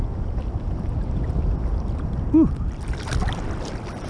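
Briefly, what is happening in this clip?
Sea water splashing and rushing against a bodyboard and its board-mounted camera in the surf, with wind buffeting the microphone.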